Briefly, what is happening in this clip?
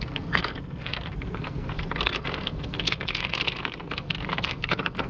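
Smooth, rounded beach pebbles being moved by hand and clacking against each other in quick, irregular clicks, over a steady low rumble.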